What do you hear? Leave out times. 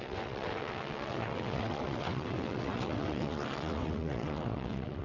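Twin-engine jet fighter flying an aerobatic display.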